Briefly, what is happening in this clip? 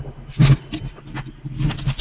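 Small metal construction-kit parts and tools clinking, scraping and knocking against each other and a wooden table as the kit is assembled by hand, in irregular clicks over a low steady hum.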